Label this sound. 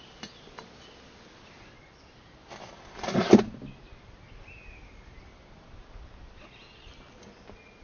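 bricks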